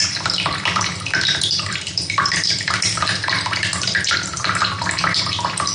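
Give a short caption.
Running water splashing and trickling steadily, a dense even patter of small splashes.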